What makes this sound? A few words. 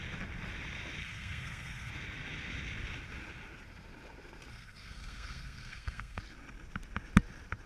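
snowboard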